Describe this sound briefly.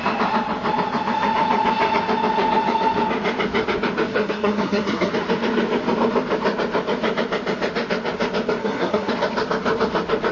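Steam locomotive whistle giving two long blasts, the first the longer and louder, over the rapid exhaust beat of the double-headed GWR steam locomotives 6024 and 5029 working hard up a steep bank. The exhaust beat carries on steadily after the whistle stops.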